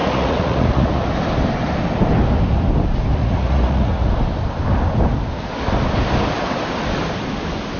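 Ocean surf breaking and washing up the sand, with wind buffeting the microphone. One louder gust comes near the end.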